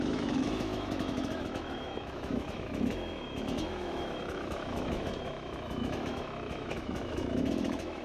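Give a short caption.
Dirt bike engine revving up and down over and over.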